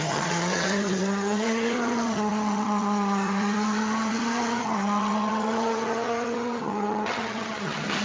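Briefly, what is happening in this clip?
Lada 2107 rally car's four-cylinder engine at full racing revs through corners, its pitch rising and falling again and again as the driver lifts, shifts and accelerates.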